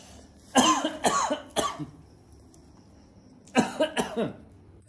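A dog barking in two quick bursts of several short, sharp barks, the first about a second in and the second near four seconds.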